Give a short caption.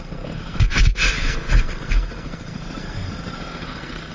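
Dirt bike engines idling low and steady.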